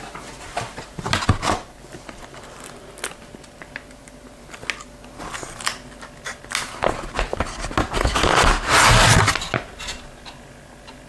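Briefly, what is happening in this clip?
Plastic food packaging crinkling and rustling as it is handled, in irregular bursts.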